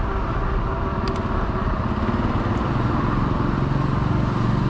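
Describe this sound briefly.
Fat-tire e-bike in motion: a steady hum from the drive and tyres on the road, with wind rumbling on the microphone.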